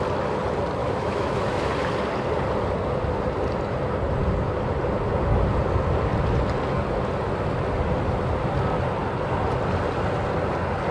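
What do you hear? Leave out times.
Murasame-class destroyer passing close by at speed: a steady machinery hum mixed with the rush of its bow wave and wake along the hull.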